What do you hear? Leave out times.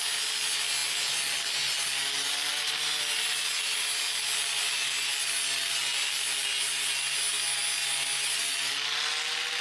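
Cheap Harbor Freight electric angle grinder with a sanding disc grinding down the front lip of an ABS plastic dash cap: a steady motor whine over a rough sanding hiss.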